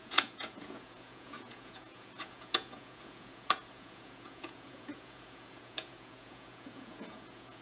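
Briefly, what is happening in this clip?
Sharp mechanical clicks from the controls of a 1926 Zeiss Ikon Box Tengor 54/2 box camera as its aperture tab is worked, with softer handling rustle between them.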